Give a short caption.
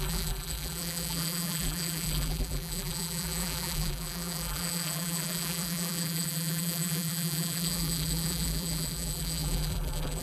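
Drone's electric motors and propellers running in flight: a steady hum whose pitch shifts with the throttle.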